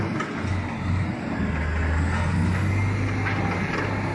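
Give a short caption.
Caterpillar wheel loader's diesel engine running under load.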